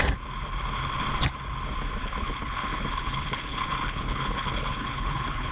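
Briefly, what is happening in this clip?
Steel runners of a DN iceboat sliding fast over flat ice.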